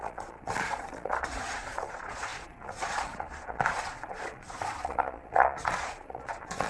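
Hands mixing raw pork with chopped vegetables and seasoning in a metal bowl: an irregular run of soft rustling, squishing strokes.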